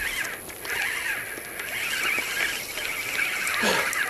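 Night-time chorus of small calling animals, a dense high chorus that swells and fades in bouts about a second long, with a brief falling sound near the end.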